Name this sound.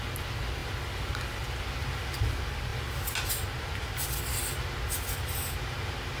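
handling noise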